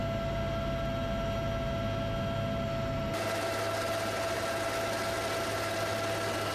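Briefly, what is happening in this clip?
Helicopter engine and rotor noise heard from inside the cabin: a steady whine over a steady drone. The low part of the drone shifts abruptly a few times.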